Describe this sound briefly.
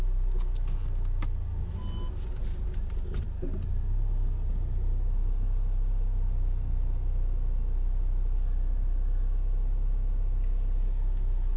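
A 2015 Audi TT's 2.0 TFSI turbocharged four-cylinder and road noise heard from inside the cabin while driving: a steady low rumble.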